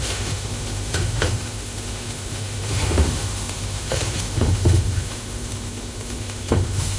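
Shrimp dry-frying with a light sizzle in a nonstick frying pan, stirred and turned with a silicone spatula, with a few soft scrapes and knocks of the spatula against the pan.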